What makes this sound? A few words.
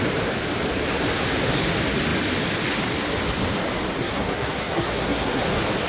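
ocean waves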